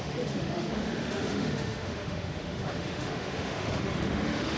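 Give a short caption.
Busy city street: road traffic passing, with the voices of people walking by.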